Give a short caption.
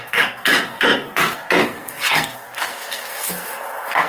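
Hatchet hewing the side of a buckthorn blank on a wooden chopping stump.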